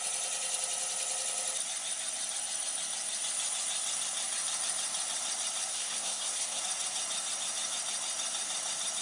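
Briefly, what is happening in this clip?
Boring bar, a vertical cylinder-boring machine, running and cutting out a cylinder of a Jeep 2.5 engine block on an oversize pass. It makes a steady machine whir with several high, constant tones.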